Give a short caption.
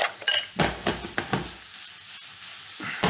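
Eggs being beaten with a fork in a ceramic bowl.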